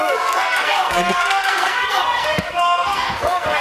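Shouted voices from around the cage over a few dull thuds of two fighters grappling and striking on the canvas mat.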